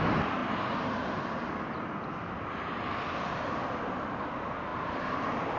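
Road traffic: cars passing on a multi-lane road, a steady rush of tyres and engines that eases about two seconds in and swells again as more vehicles go by.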